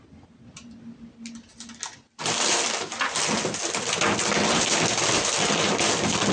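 Plastic packaging or a shopping bag being rummaged through, rustling and crinkling for about four and a half seconds and then stopping abruptly. Before it there is only a faint low hum.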